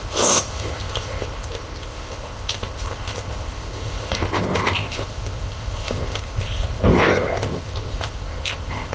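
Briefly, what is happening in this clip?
Close-miked chewing and biting of spicy noodles and bok choy, with scattered short crunchy clicks.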